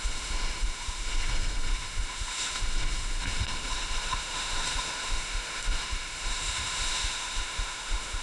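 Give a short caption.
Wind buffeting an action-camera microphone, a gusty low rumble over the wash of sea water against rocks.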